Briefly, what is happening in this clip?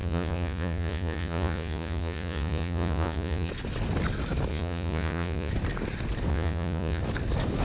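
Wind rushing over the microphone of a camera riding a harness-racing sulky at racing speed: a loud, steady rush with a heavy low rumble.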